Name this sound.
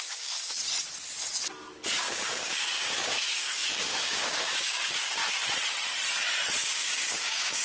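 steam cleaner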